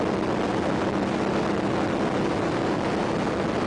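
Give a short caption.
Honda VTX cruiser's V-twin engine running under way.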